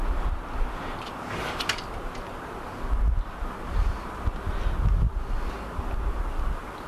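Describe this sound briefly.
Wind buffeting the microphone in gusts, with a few light knocks scattered through.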